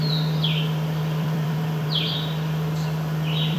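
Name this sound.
songbird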